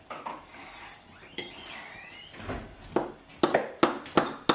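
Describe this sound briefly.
Metal fork mashing ripe bananas in a ceramic bowl, its tines knocking and clinking against the bowl.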